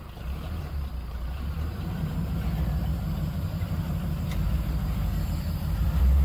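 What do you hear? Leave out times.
Off-road recovery rig's engine running at low revs as it crawls slowly over rock.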